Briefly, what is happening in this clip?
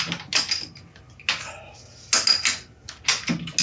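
Metal clanks and clinks of lathe chucks being handled: the heavy chuck just pulled off the spindle is set down and the 5C collet chuck fitted onto the spindle nose.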